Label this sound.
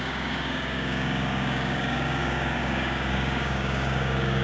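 tractor engine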